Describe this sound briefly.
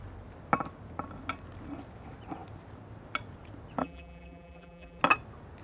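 Scattered clinks and taps of metal spoons against ceramic plates and a glass salad bowl as food is served and eaten, some with a brief ring.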